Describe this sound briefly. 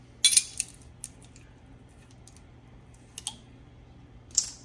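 Kitchen utensils and containers being handled: scattered light clicks and clinks.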